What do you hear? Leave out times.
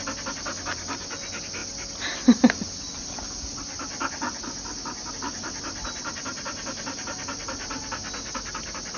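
Dog panting fast and steadily.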